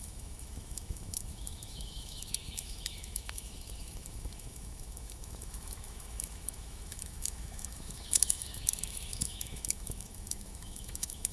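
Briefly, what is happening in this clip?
Campfire crackling, with scattered sharp pops and snaps over a low steady rumble.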